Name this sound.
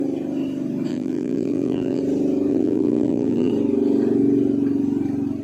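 vehicle engine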